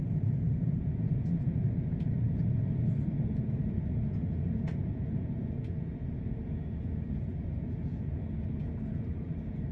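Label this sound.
airliner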